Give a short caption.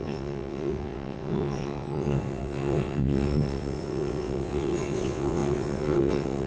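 The mechanical rumble of a London Underground station, with squeals over a steady low drone.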